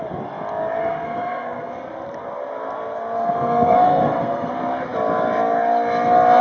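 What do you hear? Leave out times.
Rally car engine, a Mk2 Ford Escort, accelerating hard up through the gears, the revs climbing and dropping back at each upshift as it comes closer.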